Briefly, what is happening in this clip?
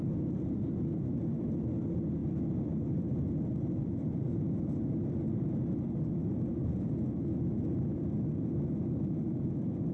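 Boeing 737-800 in flight heard from inside the cabin over the wing: the steady, deep, even noise of its CFM56-7B jet engines and the air rushing past the fuselage.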